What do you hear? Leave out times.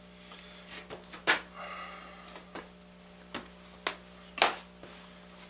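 Scattered clicks and scrapes of a knife working on a freshly removed deer hind quarter.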